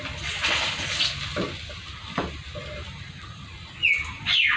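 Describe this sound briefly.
Birds calling.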